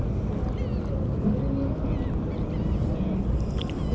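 A steady low rumble, with a few faint high chirps in the first half and again around the middle.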